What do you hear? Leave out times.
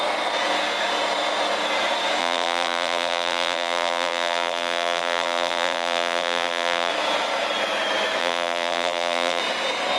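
Hand-held rotary polisher with a foam pad running continuously against a car door panel, a steady electric-motor whine whose pitch wavers slightly. It is cutting back raised clear coat over a filled scratch with cutting compound.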